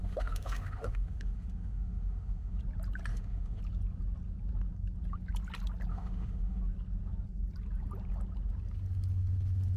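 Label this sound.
goose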